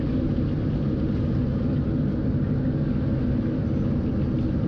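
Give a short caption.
A steady mechanical drone with a low hum.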